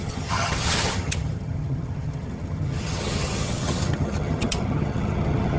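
A motor vehicle's engine running with a steady low hum that grows gradually louder, with a few light clicks.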